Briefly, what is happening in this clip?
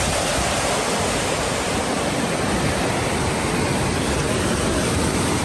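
Waves breaking and washing up onto a sandy lake beach in a steady, continuous rush of surf.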